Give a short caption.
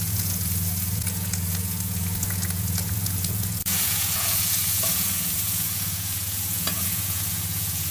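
Beef and sliced onions frying in butter in a frying pan.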